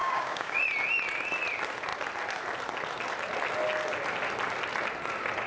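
Audience applauding and cheering, with a high wavering call from the crowd about half a second in; the clapping slowly dies down near the end.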